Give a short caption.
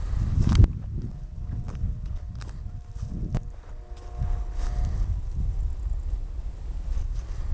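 Footsteps and rustling through dry grass and brushy thicket, with rough, rumbling noise on the microphone and many small crackles of twigs.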